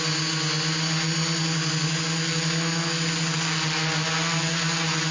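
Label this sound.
drone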